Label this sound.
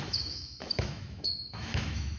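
basketball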